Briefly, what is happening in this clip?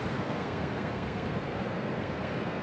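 Ocean surf.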